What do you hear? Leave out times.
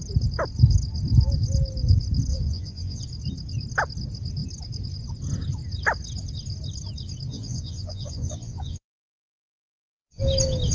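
Grey francolin calling: scattered short calls.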